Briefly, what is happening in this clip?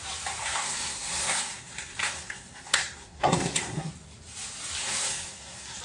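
Frozen food being put away in a fridge-freezer's freezer compartment: handling noises and a series of knocks as packs go in and the freezer drawers are moved.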